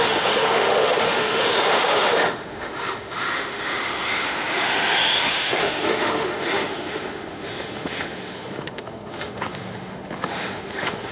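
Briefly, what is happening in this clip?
HobbyKing Rattler 1/8-scale 4WD brushless buggy running on a 2S battery: its tyres and drivetrain rattle and scrape over hard frozen dirt, with a thin high whine.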